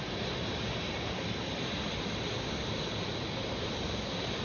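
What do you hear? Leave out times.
A long train of black tank cars rolling past, with a steady rumble of wheels on the rails.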